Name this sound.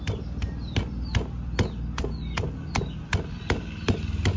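mortar and pestle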